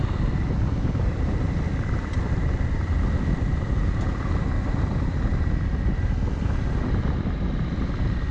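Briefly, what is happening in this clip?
Dual-sport adventure motorcycle underway, its engine running under a steady, loud rush of wind and road noise.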